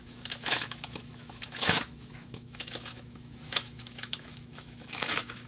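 A mail package being opened by hand: irregular crinkling and rustling of its wrapping, with a louder rip about two seconds in.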